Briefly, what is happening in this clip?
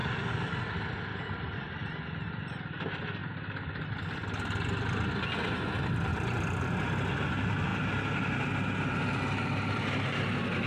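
Massey Ferguson tractor's diesel engine running while it drags a rear levelling blade through wet mix macadam gravel. The engine is steady throughout, and its loudness swells and eases several times as it works.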